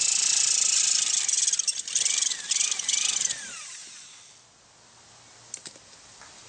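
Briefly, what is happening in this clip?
Electric saw with a reciprocating blade cutting through a wooden sledgehammer handle right at the head, running as a steady high whine.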